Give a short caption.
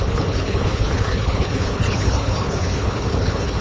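Outdoor background noise.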